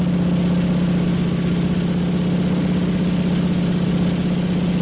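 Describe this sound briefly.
Single-engine float plane's engine and propeller droning steadily, heard from inside the cabin in flight.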